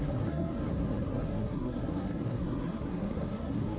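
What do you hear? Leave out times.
PistenBully 600 winch snow groomer's engine running steadily while it pushes snow with its blade, heard from inside the cab. A steady whine sits over the low engine rumble.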